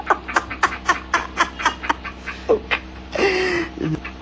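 A man's rapid cackling laughter: a quick string of short falling whoops, about four a second, that breaks off about three seconds in, followed by a short raspy sound.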